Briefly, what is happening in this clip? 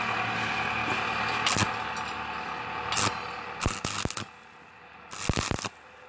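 Stick-welding arc crackling on thin square steel tubing in about a dozen short bursts with quiet gaps between them: the arc is struck and broken off again and again rather than run as one continuous bead.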